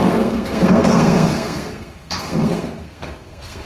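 Rusty steel wheelbarrow being turned over and set down on a wooden workbench: metal scraping and knocking against the bench for about two seconds, then a shorter scrape.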